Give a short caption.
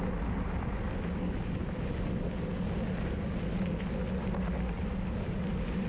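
Wind rushing over the camera microphone of a mountain bike ridden fast, over a steady rumble of the tyres rolling on the trail. The higher hiss thins out late on while the low rumble carries on.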